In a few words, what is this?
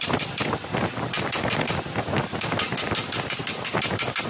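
hammer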